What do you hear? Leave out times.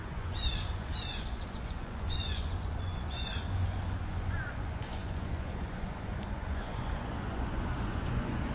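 Birds calling.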